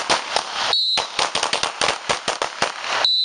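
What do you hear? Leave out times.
Several handguns firing rapid, overlapping strings of shots.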